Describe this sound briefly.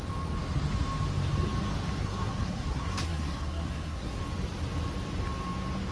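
City street traffic: a steady low rumble of passing vehicles.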